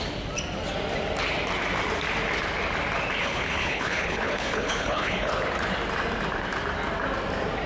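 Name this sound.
table tennis ball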